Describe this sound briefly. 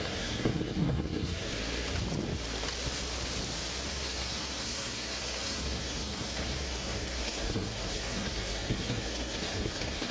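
Frontera 4x4's engine running as it drives over rutted, muddy off-road track, its note rising and falling with the throttle, under a steady rushing noise of wind and tyres, with occasional knocks as it jolts over the ruts.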